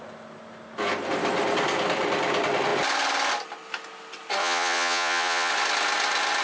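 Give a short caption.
Overlocker (serger) stitching a side seam to neaten its raw edge, running in two stretches.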